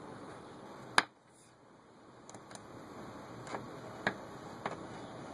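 Side-cutting safety can opener being cranked around the rim of a tin can: scattered light clicks as the key turns, with one sharp, loud click a little under one and a half seconds in.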